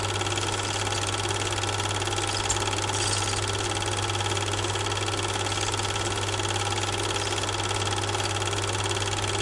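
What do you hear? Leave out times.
A steady, unchanging mechanical drone, like a motor running, with a faint click or two.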